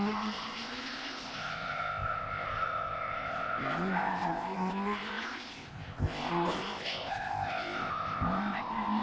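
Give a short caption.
LS V8-swapped Mazda RX-7 drifting: the engine revs rise and fall over and over with the throttle, over the hiss of the rear tyres sliding and smoking.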